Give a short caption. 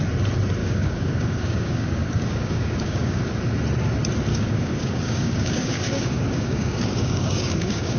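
Steady engine and road rumble inside a moving road vehicle.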